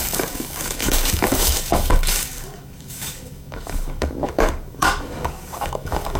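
Plastic shrink-wrap being torn and crinkled off a Break Kings trading card box, with the box handled and opened. About four and a half seconds in come two sharp taps or clicks.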